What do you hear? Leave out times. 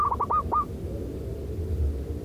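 Zebra dove (perkutut) cooing.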